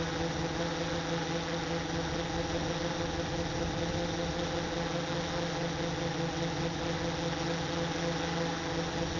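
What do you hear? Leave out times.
Electric motor and propeller of a radio-controlled model plane droning at a steady pitch, heard from the plane's onboard camera.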